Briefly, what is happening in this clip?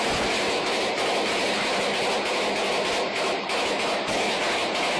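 Gunfire: a few separate rifle shots.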